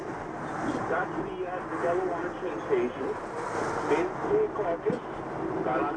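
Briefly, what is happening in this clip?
Talk-radio speech playing on the radio inside a moving vehicle's cab, over steady road noise.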